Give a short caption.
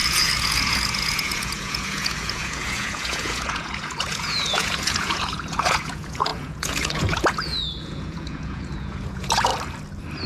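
Lake water splashing, sloshing and dripping beside a small boat as a hand swishes through the water and a released bass kicks away.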